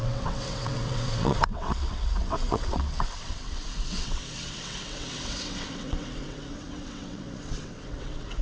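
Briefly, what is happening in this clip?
Jet ski engine running at speed over choppy sea.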